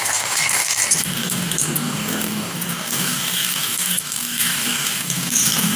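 Spinach and onion pakoras in gram-flour batter sizzling and crackling as they deep-fry in hot oil, more batter being dropped in by hand, with many small sharp pops over a steady hiss.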